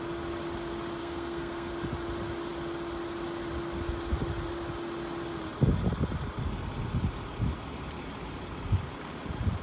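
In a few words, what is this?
car engine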